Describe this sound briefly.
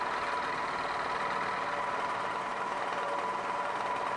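Milling machine spindle running with an end mill cutting pockets in a metal part. The sound is a steady whine with one strong, even tone.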